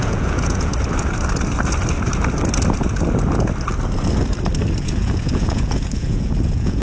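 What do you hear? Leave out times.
Wind buffeting the action camera's microphone during a fast mountain-bike descent, with the continual rattle and clatter of the bike and its tyres over loose stones.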